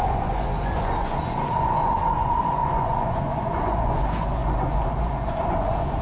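Metro train running at speed, heard from inside the carriage: a steady rumble with a constant whine above it.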